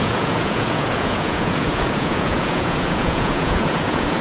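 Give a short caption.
Mountain creek rushing over rocks, a steady, unbroken sound of running water.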